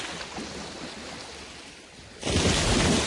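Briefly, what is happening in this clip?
Small waves lapping and washing up on a sandy beach in calm sea.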